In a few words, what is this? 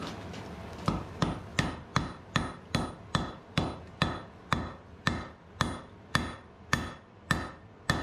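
hammer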